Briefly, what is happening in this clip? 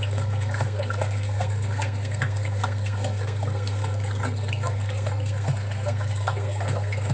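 1961 Hoover Keymatic 3224 front-loading washing machine washing a load: water and suds sloshing as the drum turns the wet laundry, over a steady low hum.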